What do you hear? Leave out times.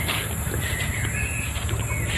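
Outdoor ambience of birds calling now and then.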